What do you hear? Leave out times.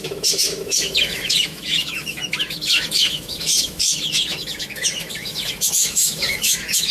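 Baby chicks peeping continuously: many short, high-pitched peeps overlapping, with a faint steady low hum underneath.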